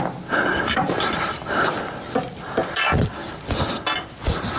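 Pry bar scraping and digging packed dirt out from around hoses in a backhoe's front end, in irregular short scrapes and knocks. There is a longer scrape about three seconds in.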